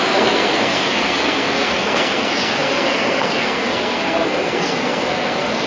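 Steady hiss of a large fountain's falling water, with faint high bird chirps here and there.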